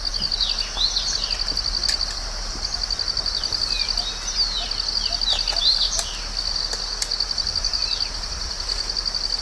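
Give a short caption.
Outdoor nature ambience: a high-pitched insect drone, trilling in repeated phrases.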